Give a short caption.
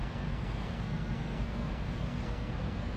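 Caterpillar hydraulic excavator's diesel engine running steadily while it digs and swings, a low rumble with a faint steady hum and a few faint knocks.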